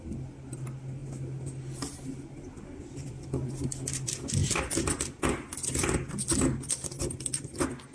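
Small plastic and metal fiber optic connector parts clicking and rattling as they are handled and fitted together by hand. Light handling at first, then a dense run of sharp clicks from about three and a half seconds in.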